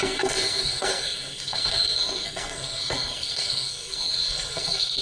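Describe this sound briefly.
Wooden spatula stirring thick jackfruit pulp and jaggery syrup in a metal pan, with several sharp knocks and scrapes against the pan.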